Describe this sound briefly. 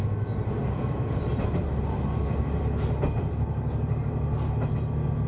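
Diesel railcar running along the line, heard from inside the car: a steady engine drone with a thin whine that slowly rises in pitch, and occasional clicks from the wheels on the rails.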